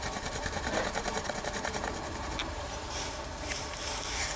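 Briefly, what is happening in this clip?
Pencil tip scratching and rubbing over masking tape on a plastic model part in short strokes.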